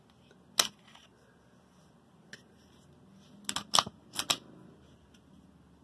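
Sharp metallic clicks from a SIG Sauer P365 pistol being handled: one loud click about a second in, then a quick run of about five clicks around four seconds in.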